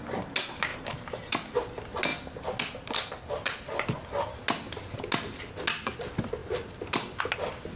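A knife chopping and shaving at a coconut's husk and shell: sharp, irregular strikes, about two a second.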